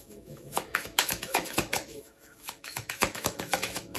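Tarot cards being shuffled by hand: two flurries of crisp, rapid card clicks, the second starting about three seconds in.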